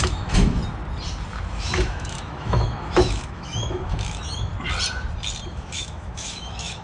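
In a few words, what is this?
ratchet wrench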